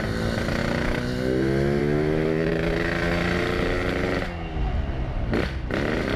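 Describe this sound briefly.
Yamaha RX-King 135cc two-stroke single with a custom exhaust, accelerating.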